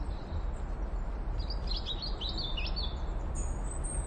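Birds chirping in a run of short rising and falling notes through the middle, over a steady low rumble of outdoor ambience, with thin high whistled notes at the start and near the end.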